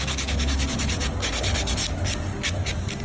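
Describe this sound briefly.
A nail buffer block is being rubbed in fast back-and-forth strokes across acrylic nail tips, making a dry scratching.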